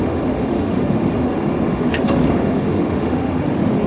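Steady rushing hum of a Boeing 787 flight deck on the ground before engine start, ventilation and equipment noise, with a couple of faint clicks about two seconds in.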